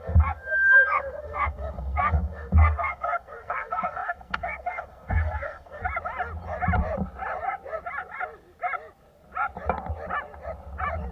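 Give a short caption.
A dog barking over and over in quick short calls.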